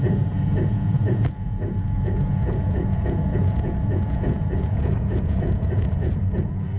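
LGB garden-railway steam locomotive running under power through snow: the sound unit's chuffs beat at about two a second, then quicken to about three a second, over a steady rumble of motor and gearing. Near the end the running noise drops briefly and a short rising tone sounds.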